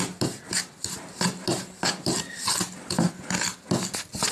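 Steel spoon scraping against a ceramic plate while mixing crushed chocolate biscuit crumbs with melted butter, in short, uneven strokes about three a second.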